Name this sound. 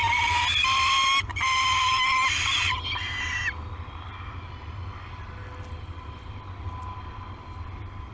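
peregrine falcon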